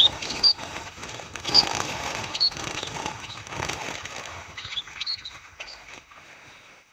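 Many small trapped birds chirping in short, high calls, with rustling in the wire cages; it all fades out near the end.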